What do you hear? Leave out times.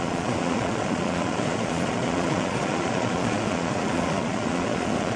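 Whitewater cascade rushing steadily over rock ledges, a loud, even roar of falling water.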